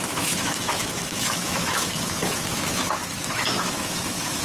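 Crab rangoon deep-frying in hot oil: a steady sizzle with scattered sharp crackles and pops as the wonton wrappers brown.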